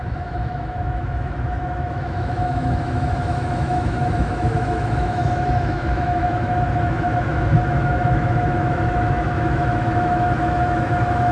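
Siemens EU44 Husarz electric locomotive hauling passenger coaches, drawing slowly into the station. A low rolling rumble grows louder as it nears, under a steady whine that holds one pitch throughout.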